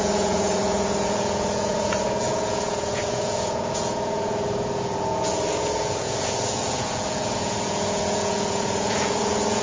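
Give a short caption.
Gravity-feed paint spray gun hissing as it sprays epoxy primer, in stretches broken by several short pauses, over the steady hum of an air compressor running.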